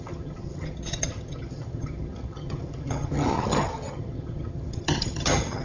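Light tableware clatter: wooden sticks and chopsticks knocking against a serving tray, with a brief rustling scrape in the middle and a quick run of sharp clicks near the end.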